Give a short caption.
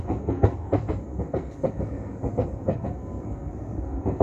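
Electric commuter train running at speed, heard from inside the car: a steady low rumble with the wheels clicking irregularly over rail joints and points.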